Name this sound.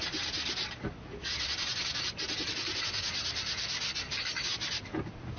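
spray can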